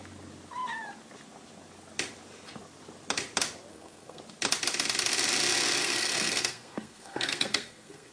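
Five-week-old kittens meowing softly, with a short falling meow about a second in and another near the end, amid light scuffling and clicks as they crowd round their mother to feed. Midway comes a loud two-second rush of hissing noise, the loudest sound.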